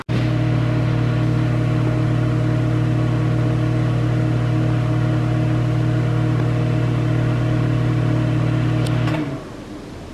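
Whirlpool microwave oven running with a steady electrical hum that stops about nine seconds in as its countdown finishes. The cycle ends without a beep because the beeper has been silenced.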